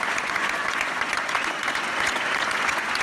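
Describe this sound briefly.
A large theatre audience applauding steadily: dense, even clapping from many hands.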